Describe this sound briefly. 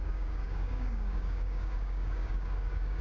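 Loud steady low rumble of an open cruise-ship deck.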